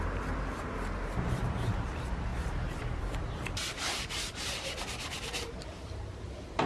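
Rubbing and scrubbing strokes on a steel axe head, with a quick run of about five strokes a second starting about three and a half seconds in, then a single sharp click near the end.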